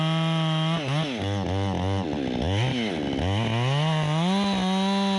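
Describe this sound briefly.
Two-stroke chainsaw running at full throttle as it cuts through a pine trunk, its pitch dipping slightly now and then.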